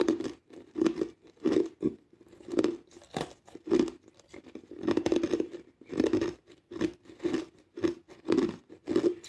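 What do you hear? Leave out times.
Hard clear ice being crunched and chewed close to the microphone.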